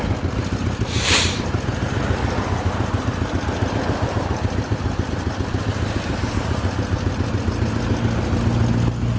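Royal Enfield Bullet 500's single-cylinder four-stroke engine idling steadily while stopped in traffic, alongside another motorcycle close ahead. There is a brief hiss about a second in, and the engine note grows louder near the end.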